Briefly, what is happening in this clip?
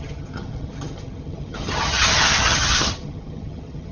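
Packaging being handled on a wooden tabletop: a plastic bag crinkling and small cardboard boxes being opened, closed and set down, with scattered light taps and clicks.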